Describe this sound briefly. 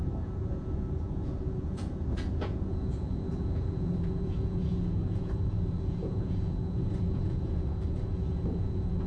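BLS RABe 515 double-deck electric multiple unit running along the track: a steady low rumble of the running gear.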